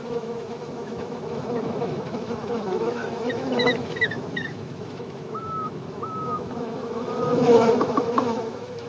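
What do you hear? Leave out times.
A swarm of bees buzzing steadily and densely.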